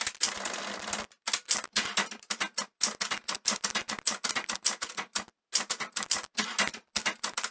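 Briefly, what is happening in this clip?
Olympia SG1 manual office typewriter being typed on: rapid key and typebar strikes in quick runs, broken by short pauses.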